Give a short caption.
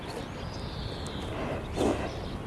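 Outdoor ambience with small birds chirping and trilling at intervals.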